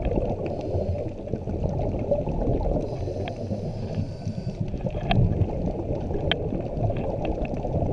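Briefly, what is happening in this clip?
A scuba diver breathing through a regulator, heard underwater.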